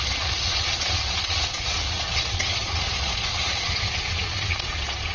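Chopped onion, ginger, garlic and green chilli sizzling in hot oil in a metal kadhai, stirred with a steel spatula that scrapes the pan with faint ticks.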